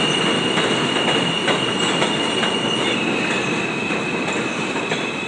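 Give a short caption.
New York City subway train running past with a loud, steady rumble and rattling of wheels over the rails. A high-pitched wheel squeal rides on top and shifts pitch in steps several times.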